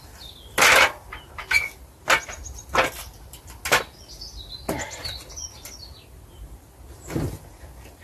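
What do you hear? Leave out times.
Irregular knocks and clunks from a ladder and metal parts being handled.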